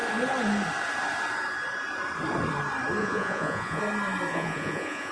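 Handheld electric hair dryer blowing steadily, a rush of air with a thin high whine running through it.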